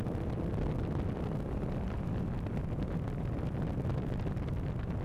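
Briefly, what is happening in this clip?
A vehicle driving, heard from on board: a steady, heavy rush of wind and road noise over the microphone, with engine tones rising out of it at times.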